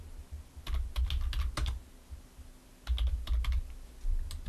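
Typing on a computer keyboard in three short bursts of keystrokes: about a second in, about three seconds in, and near the end.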